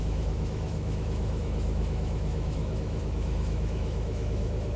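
Tour boat's engine running steadily under way, a low, even drone, with water rushing and splashing along the hull.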